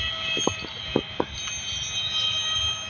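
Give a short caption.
Electric ducted-fan motor of a Banana Hobby F-22 RC jet in flight: a steady high whine that slowly fades as the jet moves away.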